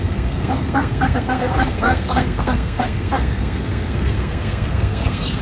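Muscovy duck calling: a quick series of about a dozen short quacks, roughly four a second, from about half a second in until about three seconds in.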